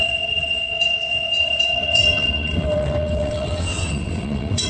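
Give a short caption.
PCC streetcar rolling on its rails with a steady rumble.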